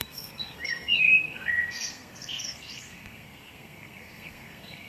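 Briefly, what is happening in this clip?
Songbirds singing.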